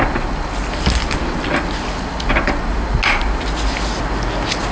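Light taps and clicks of cookies being handled, with soft rustling about a second in: an iced cookie set down on a wire cooling rack and a plain baked cookie placed on a plastic cake-decorating turntable. The sharpest click comes just after three seconds.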